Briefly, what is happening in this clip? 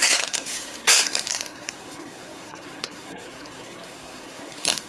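Plastic shopping bag and plastic-packaged items crinkling in irregular bursts, with pauses between, as they are handled.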